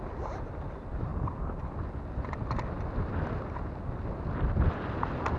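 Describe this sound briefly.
Wind buffeting the camera microphone on a small open boat at sea: a steady low rumbling rush, with a few faint ticks.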